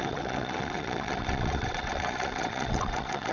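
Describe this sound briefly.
Mercury 9.9 hp outboard motor idling steadily with an even hum and a thin high whine.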